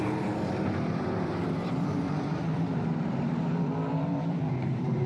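Several sprint car engines running at racing speed around a paved oval, their overlapping engine notes shifting slightly in pitch as the cars go through the turns.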